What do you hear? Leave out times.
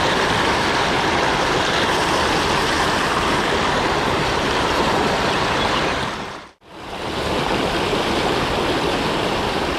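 Steady rush of river water, an even noisy wash with no tone in it.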